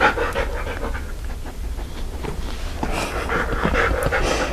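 German Shepherd dog panting with its tongue out, a run of quick, even breaths.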